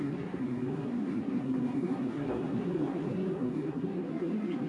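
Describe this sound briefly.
Running noise of an NS Mat '64 electric multiple unit heard inside the driver's cab: wheels on rails with a steady drone from the traction motors.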